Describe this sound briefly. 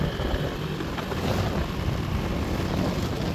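Steady road and wind noise from a vehicle driving along a road.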